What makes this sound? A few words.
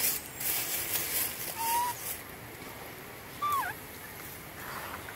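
animal call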